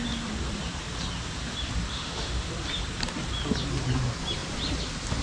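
Many small birds chirping, with short high calls repeating several times a second, over a steady low background hiss.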